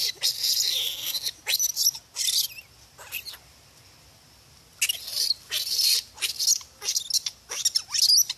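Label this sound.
monkey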